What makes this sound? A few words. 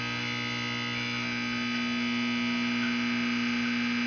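mains hum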